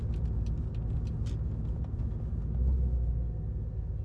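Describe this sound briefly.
Corvette V8 engine running, heard from inside the cabin as a steady low rumble.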